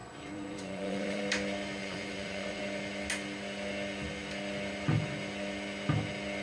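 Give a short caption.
Front-loading washer-dryer drum turning.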